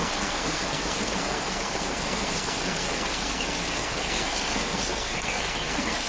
Lithuania, river Sventoji
the spot where river Sventoji meets with river Vyzuona
Anykščių rajono savivaldybė, Utenos apskritis, Lietuva, May 2020